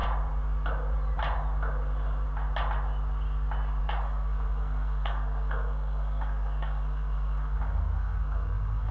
Kareela, NSW, Australia - Very tall light post at the edge of Kareela oval, near my house
What you can hear is the wires inside the pole banging around, as well as the sounds of the wind and a slight electric hum.
Two JRF contact microphones (c-series) into a Tascam DR-680.
Kirrawee NSW, Australia, 6 September 2014